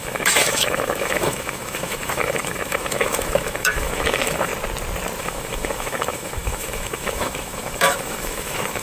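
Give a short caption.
Metal ladle stirring and scooping lettuce and fish in an aluminium pot of broth on a gas stove, with scrapes and sharp knocks of the ladle against the pot over a steady hiss.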